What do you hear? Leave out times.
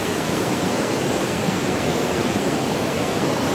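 Ocean surf rolling onto a beach: a steady rushing wash of waves with no distinct breaks.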